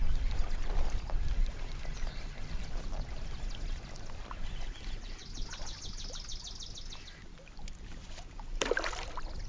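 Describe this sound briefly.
A hooked bass splashing at the water's surface several times as it is fought to the kayak, with water sloshing and a steady low rumble of wind on the microphone.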